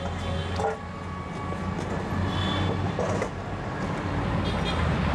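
Roadside traffic: vehicle engines give a steady low rumble, with a brief horn toot about two and a half seconds in.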